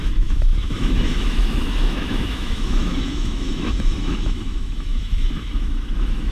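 Wind buffeting the camera's microphone while riding downhill, a steady low rumble, with the continuous hiss of snowboards sliding and scraping over packed snow.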